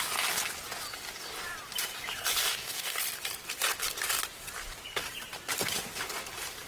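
Dry corn leaves and stalks rustling and crackling in irregular bursts as a person pushes through the plants and handles the ears.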